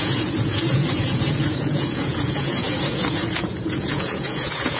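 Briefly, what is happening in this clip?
Small perilla seeds rattling and swishing around a plastic basin as it is swirled for winnowing, in pulsing stretches.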